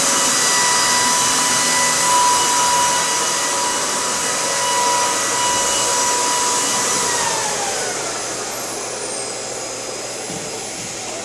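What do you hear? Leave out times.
A high-speed electric motor running with a steady whine over a strong rush of air.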